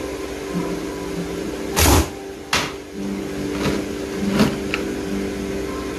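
A handmade lychee-wood slingshot with flat rubber bands shot once: a single sharp crack about one and a half seconds in, followed by three much fainter knocks over the next few seconds.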